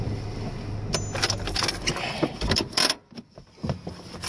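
Truck engine running in the cab, mixed with clicks and keys jangling; the engine sound stops after a sharp click about three seconds in.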